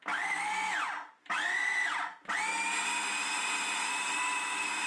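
Kenwood food processor motor whirring as it mixes a thick wholemeal pastry dough. It is pulsed on and off in bursts of about a second, its pitch falling away each time it stops, then runs steadily from about halfway.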